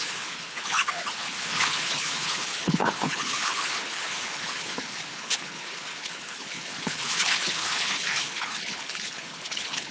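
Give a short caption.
Sea surf washing against and around coral rocks at the shoreline, a steady rushing hiss with wind on the microphone.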